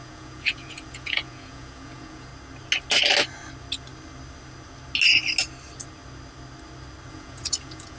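Hands squeezing and kneading a ball of glitter slime, giving a few short sticky clicks and squishes. The loudest come about two and a half seconds in and again about four and a half seconds in, with faint ticks near the end.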